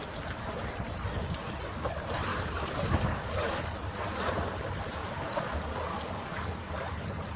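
Wind buffeting the microphone in an irregular low rumble, over a steady wash of harbour water.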